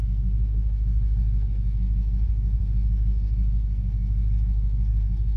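Cadillac Fleetwood's 5.7-litre LT1 V8 idling steadily, heard from inside the cabin. The engine is cold and warming up after a radiator replacement and coolant refill.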